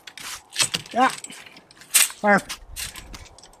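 Pruning cut into an apple tree's top, cutting back to a side shoot: a run of small clicks and rattles from the twigs and tool, with one sharp snap about two seconds in.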